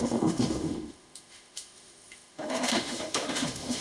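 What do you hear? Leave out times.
Intermittent handling noise from an open steel computer case as the PCI card retention bracket is put back.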